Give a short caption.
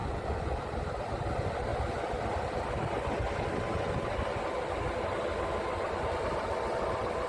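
Scania R truck's diesel engine running steadily to drive its knuckle-boom loader crane, with a steady hydraulic whine as the boom is moved.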